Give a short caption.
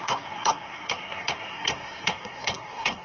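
Hand hammer striking steel at a tow truck's boom cylinder mount, driving at a pin that is stuck.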